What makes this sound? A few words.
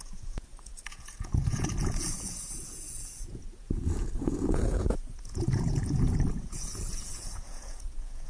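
diver breathing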